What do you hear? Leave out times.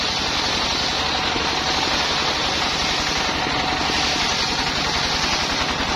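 Single-cylinder diesel engine running steadily, driving a circular sawmill blade that rips lengthwise through a log.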